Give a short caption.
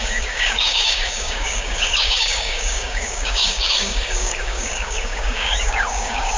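Evening bush chorus.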